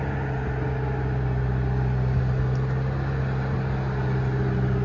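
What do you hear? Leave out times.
Diesel engine of a Bobcat compact track loader running steadily under load as the machine pushes a small tractor across gravel.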